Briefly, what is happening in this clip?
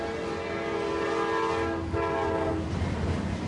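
Freight train of tank cars and covered hoppers rolling past at close range, its wheels clattering over the rail joints.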